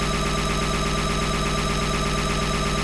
Antalieptė, Lithuania, listening power station electromagnetic
the work of power engines recorded with electromagnetic listening antenna Priezor